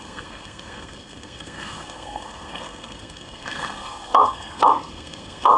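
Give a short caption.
Thick bean-and-tomato chakalaka in a steel pot being stirred with a spoon: soft wet squelching sounds.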